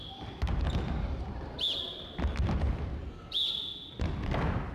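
Basketballs bouncing on a hardwood gym floor in a few sharp thuds. Four short high squeaks come at even intervals of about a second and a half to two seconds.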